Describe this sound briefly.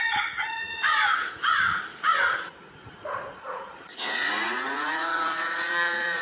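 Chickens clucking and squawking in a string of short calls.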